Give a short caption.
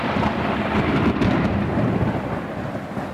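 Thunder.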